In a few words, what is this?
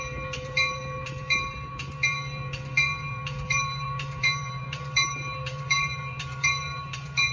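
commuter train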